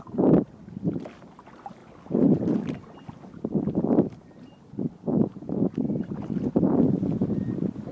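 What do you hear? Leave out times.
Irregular bumps, knocks and water splashes on a bass boat as a large largemouth bass is lowered over the side and released, with wind buffeting the microphone.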